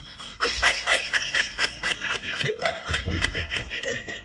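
Laughter in a quick run of short, high-pitched pulses, about four or five a second, that cuts off abruptly about half a second before the end.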